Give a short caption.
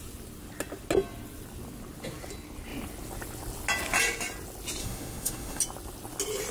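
Thin fish-curry gravy boiling steadily in a metal kadai, with a few sharp clinks and scrapes of metal utensils against the pan as fried pabda fish are slid in and stirred.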